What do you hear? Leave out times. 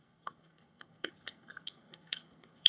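A person chewing a jelly bean with her mouth closed.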